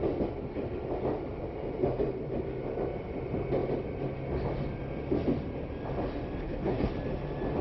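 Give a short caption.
Meitetsu Mikawa Line local electric train running, heard from inside the passenger car. A steady rumble is overlaid with many quick wheel clicks over the rails, and a faint motor whine slowly rises in pitch.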